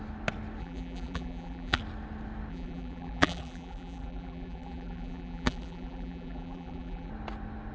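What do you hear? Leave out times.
Beach volleyball being struck by players' hands and forearms during rallies.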